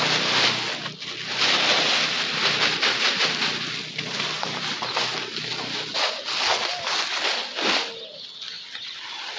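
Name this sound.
plastic bag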